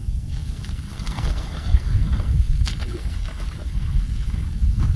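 Ambience of a fishing boat on open water: a steady low rumble of wind and water, with a couple of sharp clicks about three and five seconds in.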